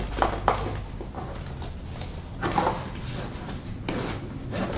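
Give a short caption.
Seat belt webbing being pulled and fed through a forward-facing car seat's belt path. Irregular rubbing and scraping, with scattered knocks of plastic and belt hardware.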